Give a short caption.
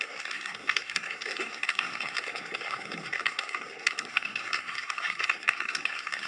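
Underwater ambient sound picked up through a submerged action-camera housing: a steady, dense crackle of tiny clicks.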